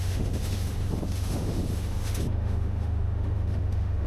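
Utility side-by-side (Ranger UTV) engine running steadily as it drives slowly over a harvested corn field. Wind rushes over the microphone for the first two and a half seconds, then drops away, leaving the engine hum.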